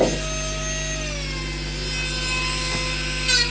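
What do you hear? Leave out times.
Handheld rotary carving tool running at high speed. Its whine dips in pitch briefly, again and again, as the bit bites into the wood.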